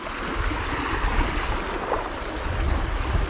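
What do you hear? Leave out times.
River water splashing and lapping against a paddled canoe, with wind gusting on the microphone.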